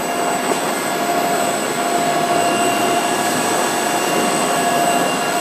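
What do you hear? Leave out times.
Wulftec SMLPA-150 stretch-wrap pallet wrapper running.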